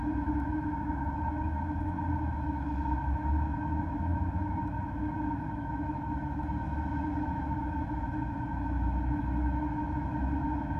Maribor, Slovenia - one square meter: rusty pipe
a rusty length of pipe, approximately 50cm and open at both ends, lays in the grass near the concrete wall. one omnidirectional microphone is inserted in each end. all recordings on this spot were made within a few square meters' radius.
28 August